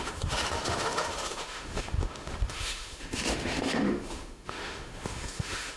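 Potting compost being scooped with a hand scoop and dropped into a pot around the plants: irregular rustling and soft scraping with small knocks.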